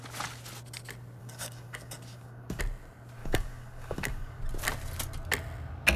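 Hard-soled shoes stepping across a studio floor, a regular walking pace of sharp steps starting about halfway through, after faint clicks and rustles of paper being handled over a low steady hum. Near the end a heavier thump as crumpled paper is dropped into a metal wastebasket.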